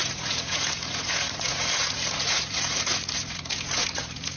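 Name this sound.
parchment paper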